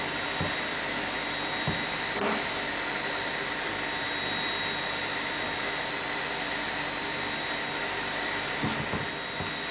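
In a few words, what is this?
baby cry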